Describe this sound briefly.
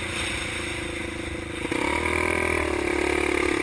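Honda ATC 350X three-wheeler's four-stroke single-cylinder engine being ridden hard.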